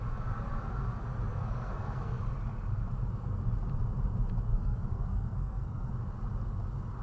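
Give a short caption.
Steady low rumble of a car's engine and road noise heard from inside the cabin while the car drives slowly.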